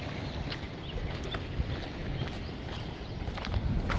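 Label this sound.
footsteps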